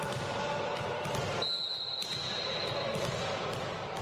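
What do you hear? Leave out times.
Crowd voices murmuring and echoing in a sports hall.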